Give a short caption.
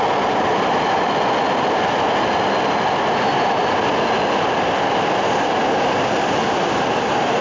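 E5 series Shinkansen pulling into a station platform and slowing to a stop: a loud, steady rush of running noise that slowly fades as it slows.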